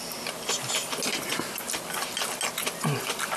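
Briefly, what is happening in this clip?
Close-up eating sounds: chewing with wet mouth clicks and wooden chopsticks clicking against a ceramic rice bowl, in quick irregular clicks.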